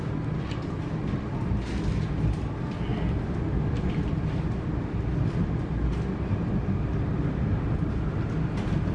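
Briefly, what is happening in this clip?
Vienna U-Bahn U1 train heard from inside the car.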